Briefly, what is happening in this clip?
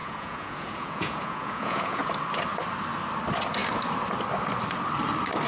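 Buttons, wooden spools and small metal notions clicking and rattling as a hand rummages through a wooden drawer.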